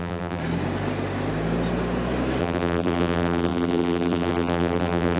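Four-wheel-drive vehicle's engine running at low revs on a rough off-road track. Its pitch shifts about a half and one and a half seconds in, under a steady rushing noise.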